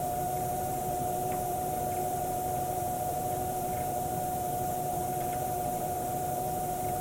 Grevenbroich, Germany - Rotation tones inside the wind generator
Recorded with a contact microphone this is the sound inside the metal tower of the wind generator. The wind is strong and the propeller at the top turns quite fast.
2 November 2012, ~16:00